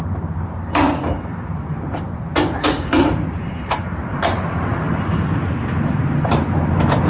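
A few scattered sharp metallic clicks and knocks from a long-handled ratchet and socket working loose the bolts of a car's exhaust center brace, over a steady low hum.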